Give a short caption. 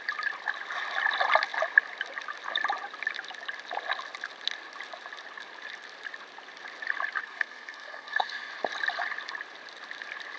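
Underwater bubbling and gurgling from snorkellers moving in the water, heard through a submerged camera, with a steady faint hum underneath.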